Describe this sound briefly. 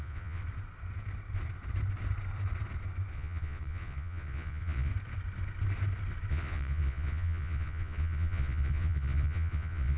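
Cruiser motorcycle's engine running steadily while riding along a road, a low, even engine note with road noise.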